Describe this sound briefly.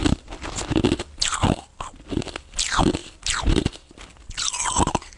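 Ice cubes being bitten and crunched between the teeth, right at a wired earphone's in-line microphone.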